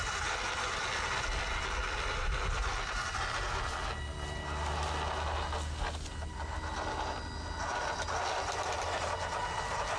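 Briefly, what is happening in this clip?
Radio-controlled miniature truck's small electric motor and gears whirring steadily as it drives over a rough gravel-and-dirt track.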